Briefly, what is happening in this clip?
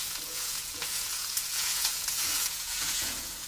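Chopped onions hitting hot oil in a black iron pan.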